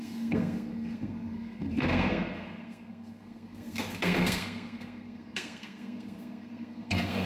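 Glass-fronted kitchen wall-cabinet doors being opened and shut by hand: a light click, then loud knocks about two seconds and four seconds in, another click, and a last knock near the end.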